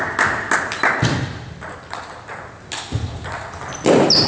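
Scattered hand claps die away in the first second. About four seconds in, a celluloid table tennis ball is struck and bounces on the table, giving sharp clicks with a high ringing ping.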